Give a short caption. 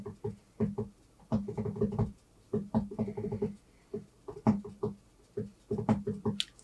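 A person beatboxing with the mouth: a fast, rhythmic run of clicks and short low pulses, in phrases broken by brief pauses.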